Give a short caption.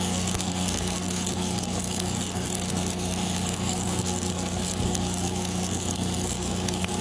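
A diesel Lincoln 305D engine-driven welder idles steadily.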